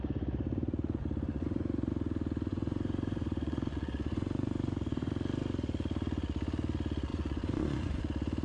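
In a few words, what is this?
motorcycle engine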